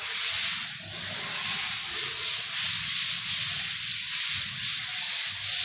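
A duster wiping chalk off a chalkboard in quick back-and-forth strokes, making a steady scratchy rubbing.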